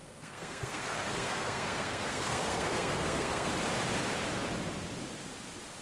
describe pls
mar llafranc close perspective sea waves
perspective, close, waves, sea, mar